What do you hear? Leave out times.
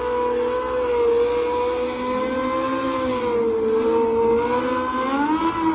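Race car engine running at high, fairly steady revs.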